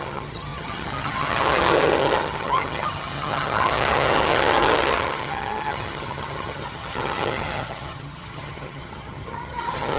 萬里里, Wanli District, New Taipei City - Sandy beach
sound of the waves, At the beach
Zoom H2n MS+XY +Sptial Audio
4 August 2016, 10:55